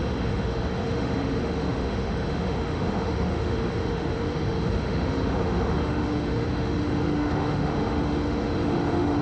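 Approaching train: a steady low rumble growing slowly louder, with the train's horn sounding as a long steady tone, its chord filling out from about two thirds of the way in.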